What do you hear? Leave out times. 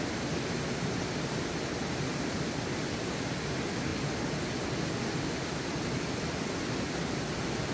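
A river cascading down a run of rock ledges: a steady, unbroken rush of whitewater.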